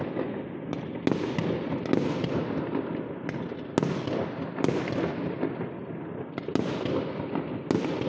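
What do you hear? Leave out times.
Many fireworks going off at once across a city: a continuous rumble of distant bangs and crackling.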